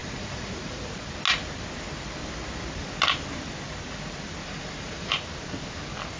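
Small plastic miniature burger pieces set down one by one on a plastic tray and stacked. There are three sharp clicks about two seconds apart, the second a quick double, and a faint tap near the end.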